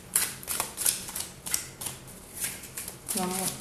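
A deck of tarot cards being shuffled by hand, a quick string of soft card strokes at about three a second. A woman's voice starts near the end.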